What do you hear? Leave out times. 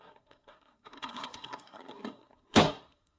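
Green plastic spatula stirring and folding a white slime mixture in a glass bowl: sticky, wet squelching in bouts, with many small clicks and three loud, sharp clicks.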